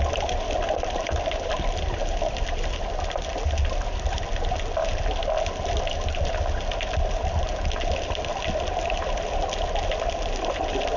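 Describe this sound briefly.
Underwater sound picked up by a GoPro Hero3+ in its waterproof housing: a steady muffled rush of water with a low rumble and scattered faint clicks and crackles.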